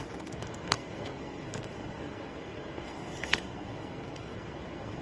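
A few short crinkles and clicks from a paper user's guide and its packaging being handled, the sharpest about three and a half seconds in, over a steady low hiss.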